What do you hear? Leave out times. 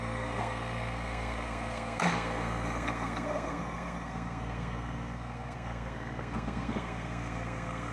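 A John Deere 3720 compact tractor's diesel engine running steadily while it plows snow.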